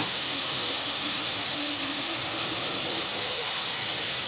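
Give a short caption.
Shallot pan sauce sizzling steadily as it reduces in a skillet over a gas burner.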